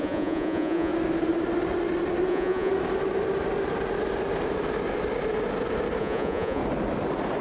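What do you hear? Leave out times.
Metro train pulling out of the station: the whine of its electric motors rises steadily in pitch as it gathers speed, over the rumble of its wheels.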